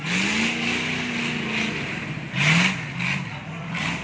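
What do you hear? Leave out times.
Off-road 4x4 truck's engine revving hard under load as it churns through mud and up a muddy mound. The pitch rises, holds and falls.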